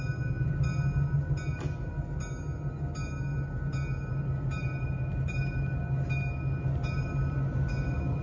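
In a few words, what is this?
diesel locomotive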